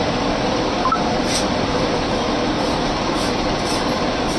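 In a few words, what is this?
room noise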